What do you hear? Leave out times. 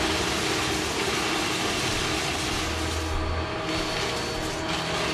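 Upright vacuum cleaner running steadily on carpet.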